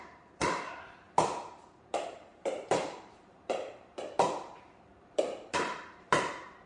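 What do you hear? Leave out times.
A pickleball paddle repeatedly hitting a plastic pickleball in a quick volley drill.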